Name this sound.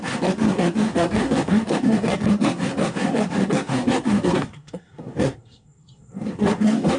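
hand saw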